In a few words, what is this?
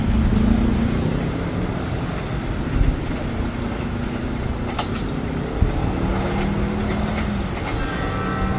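train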